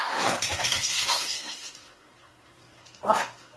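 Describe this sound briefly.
Small dogs, a Shih Tzu among them, barking in play over a plush toy, in long rapid runs broken by three short pauses.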